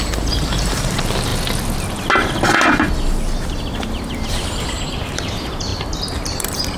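Eggs frying in a wide metal pan with a steady sizzle; about two seconds in, two loud clanks as the pan's metal lid is set down on it.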